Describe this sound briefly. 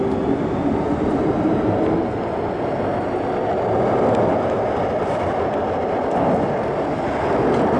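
MTR M-Train electric multiple unit running through the station without stopping: a steady rumble of wheels on rail.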